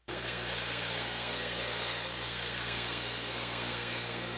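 Delta Thin-Line bench grinder running with a wire wheel fitted: a steady motor hum under a loud, even hiss. It cuts in abruptly just after the start.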